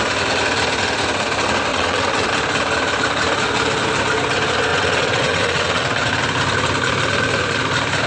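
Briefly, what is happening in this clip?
Yamaha 25 hp outboard motor running steadily on a test stand, its leg in a tub of water.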